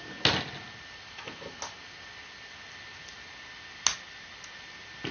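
Plastic K'nex construction pieces clicking and snapping together as they are handled and pressed into place: a scattered series of small clicks, with the sharpest snap about four seconds in.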